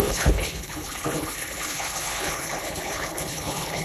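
Water running steadily from a kitchen tap, after a sharp knock right at the start.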